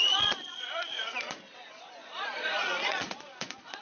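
Fireworks display: about half a dozen sharp bangs of shells bursting overhead, two close together in the first half second and three more near the end. A high whistle-like tone is held through the first second and glides down as it ends. People's voices talk and exclaim between the bangs.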